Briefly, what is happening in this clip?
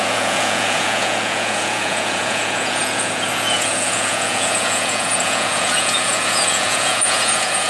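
John Deere 4840 tractor's diesel engine running steadily under load while pulling a 16-row planter.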